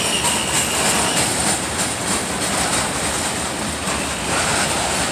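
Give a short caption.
Freight train of coal hopper cars rolling past at close range: a steady rumble of steel wheels on rail.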